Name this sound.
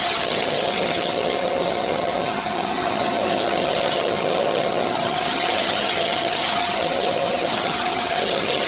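vacuum cleaner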